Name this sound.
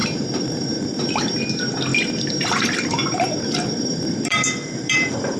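deep frying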